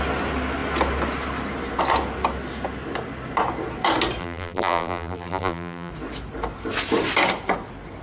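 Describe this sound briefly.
A spanner and metal parts clinking and knocking in irregular sharp clicks as bolts on an engine mount bracket are worked loose, over a steady low hum.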